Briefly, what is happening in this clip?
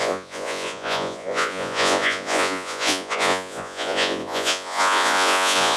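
Irregular rustling with many light clicks and knocks, as of small things being moved or handled.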